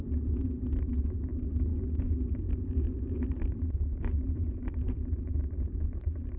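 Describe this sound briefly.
Yeti SB130 mountain bike rolling steadily over a gravel track: a constant low rumble from the tyres and frame, with many small scattered clicks and rattles of gravel and bike parts.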